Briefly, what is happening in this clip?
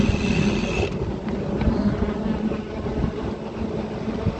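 Wind buffeting the microphone over the low rumble of a bicycle rolling along paving stones.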